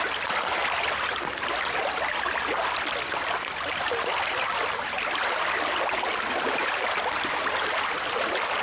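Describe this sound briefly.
Water rippling and lapping in a steady, fluctuating wash.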